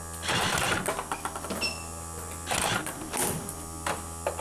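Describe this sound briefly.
Table tennis rally against a ball-throwing robot: the ping-pong ball ticking sharply off the table and the bat over and over.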